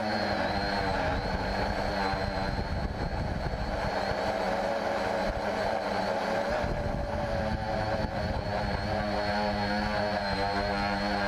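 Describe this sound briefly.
Homemade quadcopter's electric motors and propellers whining steadily, heard from on board the craft.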